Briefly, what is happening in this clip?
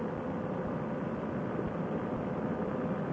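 Paramotor trike's engine and propeller running steadily in flight, throttled back near idle.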